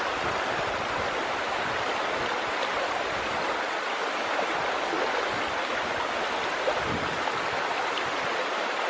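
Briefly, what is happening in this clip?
Fast-flowing river water rushing in a steady wash of noise.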